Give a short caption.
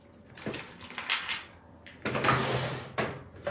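Handling noise as small items are picked up and moved about: several short rustles and light knocks.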